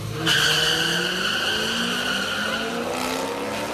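Two cars, one of them a C5 Corvette V8, launching off the line at a drag strip. About half a second in the engines rise steadily in pitch as the cars accelerate away, with a high, steady tyre squeal over the first few seconds.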